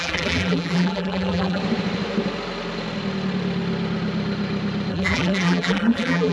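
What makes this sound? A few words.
truck engine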